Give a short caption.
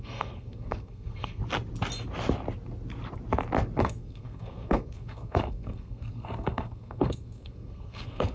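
A dog chewing a fabric plush squeaky toy.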